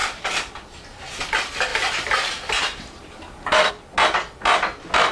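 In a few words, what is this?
loom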